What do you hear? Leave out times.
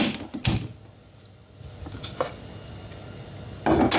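Gas stove being lit.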